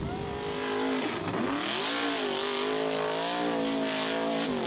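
Hill-climb buggy's engine revving hard on a steep dirt climb, its pitch rising and falling, then cutting off abruptly shortly before the end as the buggy rolls over.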